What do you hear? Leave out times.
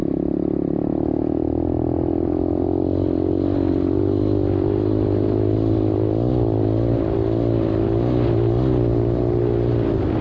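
125cc dirt bike engine running while riding.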